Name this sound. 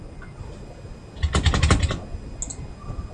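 computer keyboard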